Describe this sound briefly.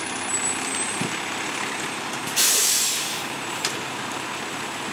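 Fire engine's diesel running as it pulls in and stops.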